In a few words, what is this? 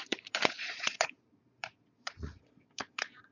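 foil wrapper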